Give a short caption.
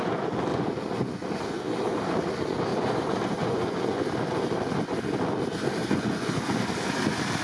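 Strong wind buffeting the microphone, a steady dense rush, over a Range Rover driving hard through deep snow.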